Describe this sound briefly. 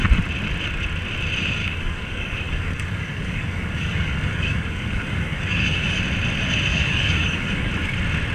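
Electric mountain bike with a Bafang BBS-02 mid-drive motor ridden along pavement, with steady wind rush on the microphone and tyre noise.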